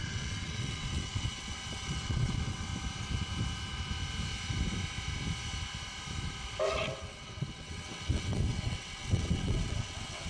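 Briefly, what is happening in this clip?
Standing steam locomotive (the AC16 and PB15 double-header) giving off a steady hiss of escaping steam with several high whistling tones in it, over an irregular low rumble.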